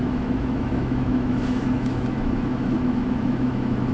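Steady low electrical hum with a fan-like rush from the running radio bench equipment (repeater, its power supply and the Com 3 service monitor) while the repeater transmits into the test set.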